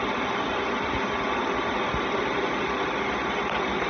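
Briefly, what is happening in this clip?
Steady background hiss and faint hum of room tone.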